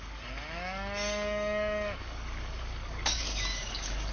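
A cow mooing once, a long low call that glides up at the start and then holds steady. About three seconds in there is a sharp hit with a short rushing noise after it.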